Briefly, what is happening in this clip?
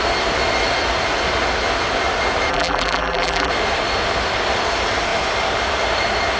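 CN freight train passing close by: diesel locomotives and stack cars rumbling over the rails, with a steady high-pitched whine running over the rumble.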